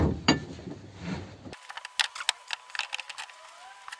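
Light, irregular clicks and taps of metal car strut parts being handled and worked at a bench vise.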